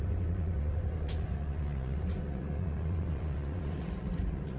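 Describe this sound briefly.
Steady low drone of a 74-foot power yacht's engines running under way, heard from inside the wheelhouse.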